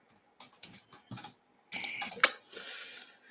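Typing on a computer keyboard: a run of irregular keystroke clicks as a short comment is typed.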